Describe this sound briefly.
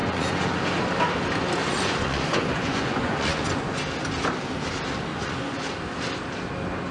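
CAT 336E hydraulic excavator's diesel engine running steadily under load while its demolition crusher jaw breaks a concrete wall.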